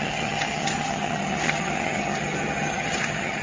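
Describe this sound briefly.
An engine running steadily at a constant, unchanging pitch, with a few faint clicks over it.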